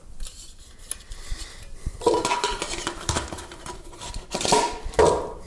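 Parts of a Jetboil-style gas-burner cooking system being handled and fitted together: metal clinks, knocks and scraping of the burner and the pot with its finned heat-exchanger base, with a brief metallic ring about two seconds in.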